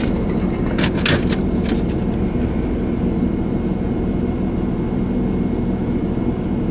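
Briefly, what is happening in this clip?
Parked car's engine idling, a steady low hum heard inside the cabin, with a few light clicks and rustles.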